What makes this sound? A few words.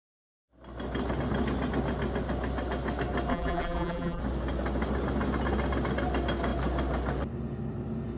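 excavator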